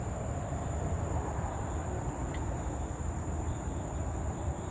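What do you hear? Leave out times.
Steady high-pitched insect chorus at dusk over a low background rumble.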